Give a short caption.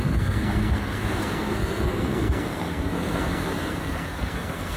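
Small waves washing on a sandy shore, with wind buffeting the microphone in gusts.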